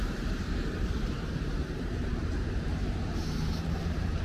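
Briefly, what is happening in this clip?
Steady rumble of road traffic along a busy city street.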